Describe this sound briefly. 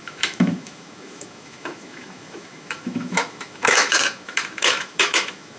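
Small plastic pieces of a ring-escape magic prop clicking and rattling as they are handled on a wooden tabletop. The clicks come irregularly.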